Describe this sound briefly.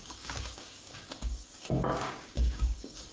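Rolling pin working a soft cocoa dough on a work surface.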